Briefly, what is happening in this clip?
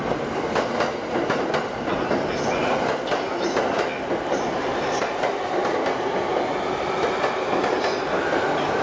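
JR East E231 series electric train pulling out of a station.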